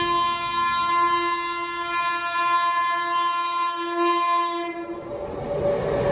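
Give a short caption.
Horn of an Indian Railways WAP7 electric locomotive on an approaching express: two shorter blasts.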